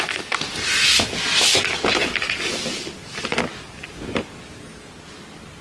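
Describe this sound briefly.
Rustling and scratching on fabric.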